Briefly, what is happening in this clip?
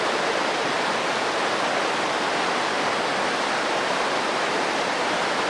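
Mountain creek in full flow, whitewater rushing over rocks in a steady, unbroken rush.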